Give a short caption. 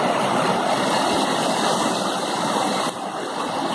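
Mountain creek tumbling in small waterfalls over boulders: a steady, unbroken rushing of white water.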